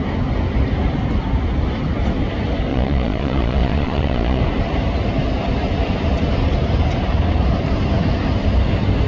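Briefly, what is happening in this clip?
Steady low rumble of background noise, like distant traffic or engines, with a faint steady hum through it; no duck calls stand out.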